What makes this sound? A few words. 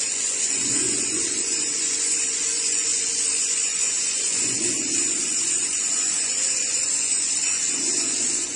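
angle grinder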